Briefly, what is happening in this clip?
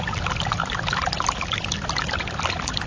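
Meltwater trickling and gurgling under a sheet of ice over rock: a steady, grainy trickle.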